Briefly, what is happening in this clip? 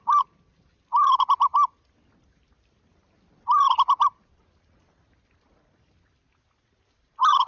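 Zebra dove calling.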